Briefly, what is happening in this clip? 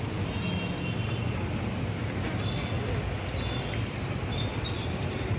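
Steady rumble of street traffic around a roadside food stall.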